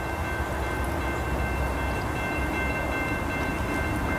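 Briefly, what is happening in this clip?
Approaching freight train.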